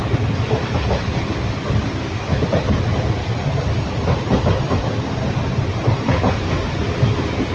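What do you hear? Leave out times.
Train running along the track, with the continuous rumble and clickety-clack of wheels over rail joints.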